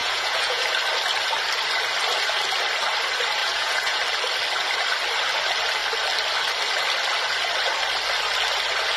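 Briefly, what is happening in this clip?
Waterfall: a steady, unbroken rush of falling and splashing water, bright and hissy with little deep rumble.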